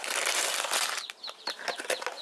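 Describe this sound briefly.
A small cardboard toy box being opened by hand.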